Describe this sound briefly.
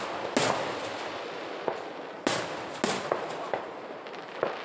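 Aerial fireworks shells bursting one after another: sharp bangs, each trailing off in a rolling echo.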